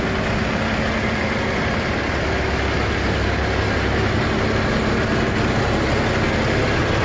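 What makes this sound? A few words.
truck engine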